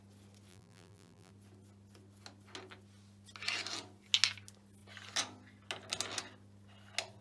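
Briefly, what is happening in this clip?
Steel spacer collars and support bushing on a Schaublin SV52 horizontal milling arbor clinking and knocking as they are slid off and rearranged by hand, in scattered clusters of sharp metal clicks over a steady low hum.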